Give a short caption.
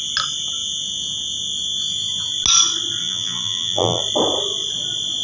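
A metal spoon clinks against the food bowl several times as a rice, carrot and meat meal is stirred.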